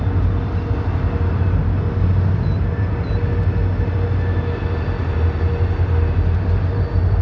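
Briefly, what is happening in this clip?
Vintage diesel locomotive engine running steadily: a low drone with a steady higher tone above it.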